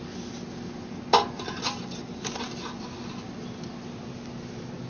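Engine oil dipstick being slid back into its tube on a diesel engine to read the oil level: one sharp metallic clink about a second in, then a few lighter clicks and scrapes.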